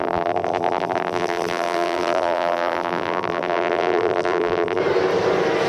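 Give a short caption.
Engines of several Modlite race cars running at racing speed on a dirt oval, their overlapping engine notes drifting up and down in pitch as the pack goes around.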